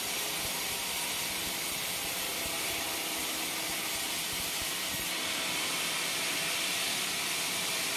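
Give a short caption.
Homemade band sawmill ripping a log of waru (hibiscus) wood: a steady, loud hiss of the blade running through the timber.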